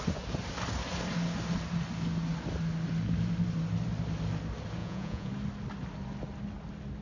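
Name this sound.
outboard motor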